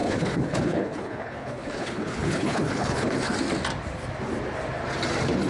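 Busy large kitchen: background chatter of several voices with scattered knocks and clatter.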